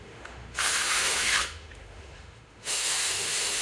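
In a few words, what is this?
power ratchet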